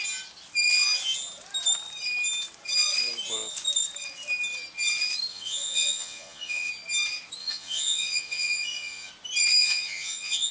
Santiago de Cuba, children swing in a park